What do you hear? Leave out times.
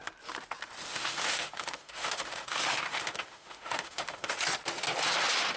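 A thin stainless steel sheet being rolled by hand into a stovepipe on a tarp.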